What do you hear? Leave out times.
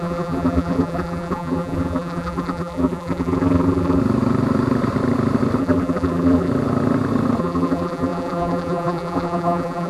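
Motorcycle engine running steadily at low speed on a dirt track, heard from a camera mounted on the bike.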